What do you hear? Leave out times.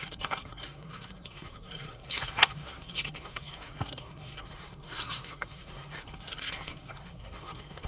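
Glossy photobook pages of a K-pop album being turned by hand: short paper rustles and swishes scattered throughout, a couple of sharper flicks standing out, over a faint steady low hum.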